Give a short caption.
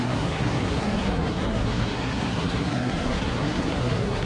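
Combine harvester running steadily while harvesting soybeans, a loud, even machine drone with a constant low hum.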